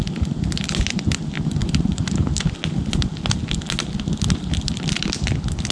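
Small freshly lit campfire of split kindling crackling, with irregular sharp pops scattered through.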